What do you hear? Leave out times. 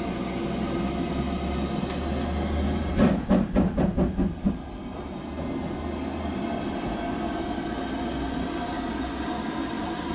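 LNER B1 4-6-0 steam locomotive pulling a train of coaches slowly along the platform, a loud steady running noise.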